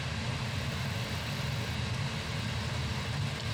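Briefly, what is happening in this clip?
Claas Lexion 7400 combine harvester running under load while harvesting barley: a steady drone with a faint high whine over it, growing slowly louder as the machine approaches.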